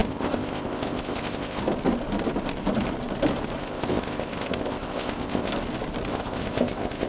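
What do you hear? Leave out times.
Steady rain, an even hiss with scattered sharp ticks of individual drops.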